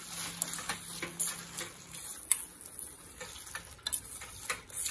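Steel spoon stirring thick tomato jam in a stainless steel pan, with uneven clicks and scrapes of metal on metal.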